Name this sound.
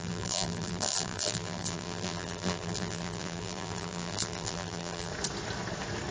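cooking utensils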